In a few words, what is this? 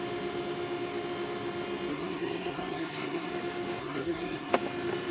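machine hum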